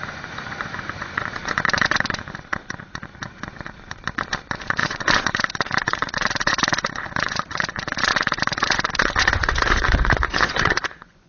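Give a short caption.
Small motorcycle engine, a Yamaha Virago XV250 V-twin, running under heavy wind buffeting on the bike-mounted camera while riding at speed.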